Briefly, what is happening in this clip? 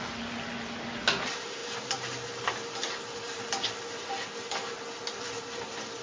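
Meat and peas sizzling steadily in a wok.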